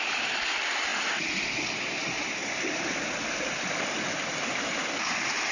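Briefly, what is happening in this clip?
Water from a spring flowing very fast, a steady rushing of running water.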